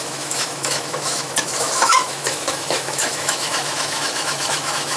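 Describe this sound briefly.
Steel spatula stirring and scraping thick masala paste around a stainless steel kadhai, in irregular strokes over a light sizzle: the ground onion-tomato-cashew masala being fried (bhuna) with constant stirring so it does not burn.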